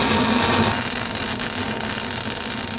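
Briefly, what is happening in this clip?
MIG welder arc crackling as a steel collar is welded onto a shaft, in two runs.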